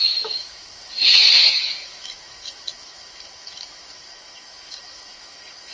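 Two breaths exhaled onto the microphone, one at the start and a louder one about a second later, then faint, irregular clicks.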